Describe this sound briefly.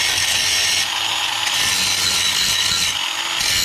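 An angle grinder's disc grinding sheet steel on a car's firewall: a continuous high grinding with a lower motor hum that comes and goes, and several brief dips as the disc eases off the metal.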